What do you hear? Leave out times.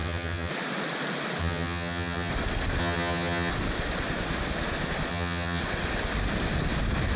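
Water pouring steadily over a river weir, an even rushing hiss.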